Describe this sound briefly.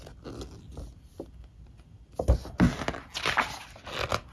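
Paper pages of a game rulebook being turned and handled: rustling and crinkling paper.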